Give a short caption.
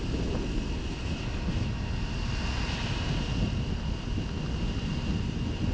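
Motorcycle cruising at steady speed.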